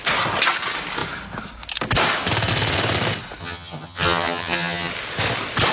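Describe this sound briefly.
Heavy battle gunfire.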